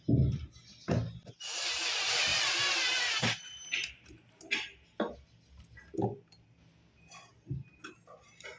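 A cordless drill runs in a single burst of about two seconds, then stops. A couple of knocks come before it and light clicks and taps of parts being handled after it.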